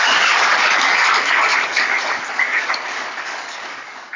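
Audience applauding, a dense crowd clapping that fades away gradually over the second half.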